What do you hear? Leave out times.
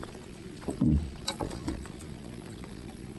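Small bass being swung aboard and handled in a plastic kayak.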